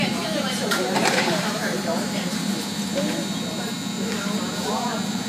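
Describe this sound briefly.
Indistinct voices talking in the background over a steady high-pitched buzz.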